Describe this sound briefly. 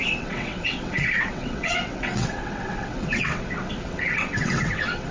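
A kitchen knife cutting and scraping along a silver carp's skin on a wooden cutting board, with scattered sharp clicks. Short bird-like chirps come and go throughout.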